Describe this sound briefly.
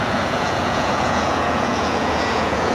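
A steady roar of jet and traffic noise.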